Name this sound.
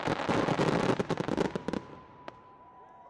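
fireworks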